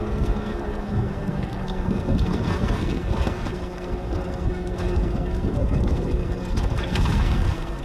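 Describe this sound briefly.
Wind rumbling on the microphone over a steady low motor hum on a bass boat, with a few short knocks as the livewell is handled.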